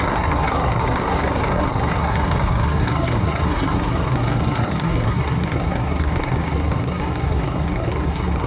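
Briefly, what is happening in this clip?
Scania 114C 340's 11-litre inline-six diesel idling steadily.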